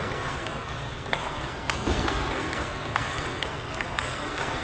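Table tennis ball being struck by rubber paddles and bouncing on the table during a rally: a few sharp clicks, unevenly spaced, over a steady hall background.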